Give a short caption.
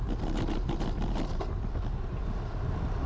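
Steady wind rumble on the microphone of a camera moving along with a bicycle through traffic, with a few brief clicks.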